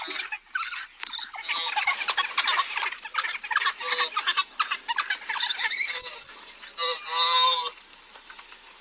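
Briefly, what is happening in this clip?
A pack of African wild dogs keeping up a shrill, rapid twittering and chirping at a kill.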